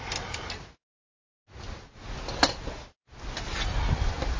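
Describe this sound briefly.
Metal tools and brake parts being handled, with several sharp metallic clinks, in short clips broken by brief gaps of dead silence.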